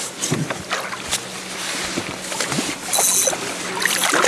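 A hooked zander splashing at the surface beside a boat about three and a half seconds in, over water lapping at the hull, small knocks and a steady low hum.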